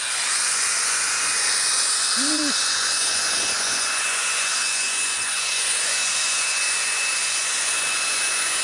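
Makita 40 V XGT cordless blower running with a high, steady whine over a rush of air. Its pitch climbs just after the start and holds level, then it is switched off near the end and winds down.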